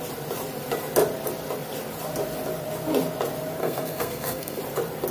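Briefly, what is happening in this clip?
Wooden spatula stirring and scraping a thick coconut and sugar mixture around a metal kadai.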